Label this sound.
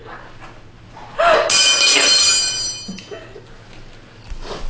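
human voice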